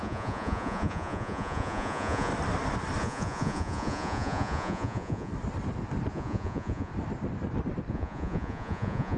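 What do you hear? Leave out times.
Steady low rumble of road traffic mixed with the diesel locomotives of an approaching freight train.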